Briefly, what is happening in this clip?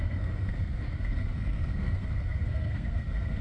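Kawasaki ZR7's air-cooled inline-four breathing through an aftermarket MTI exhaust, running steadily at cruising revs in a road tunnel.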